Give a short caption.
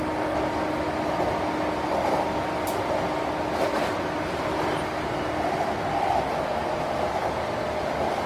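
Running noise inside a JR East E235 series motor car at speed: the rumble of wheels on the rails with a steady whine from the traction motors and gearing.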